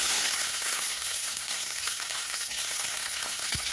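Fresh curry leaves sizzling and spitting in hot oil with cumin seeds in a frying pan. The sizzle is loudest at the start, just after the leaves go in, and then eases a little into a steady hiss.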